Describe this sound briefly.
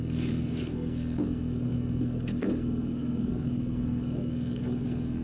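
Party boat's engine running with a steady low hum.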